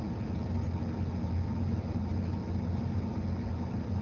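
Steady low background hum of room tone with no other events.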